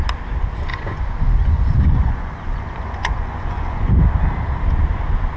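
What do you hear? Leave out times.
Wind buffeting the microphone in uneven gusts, a low rumble that swells and fades.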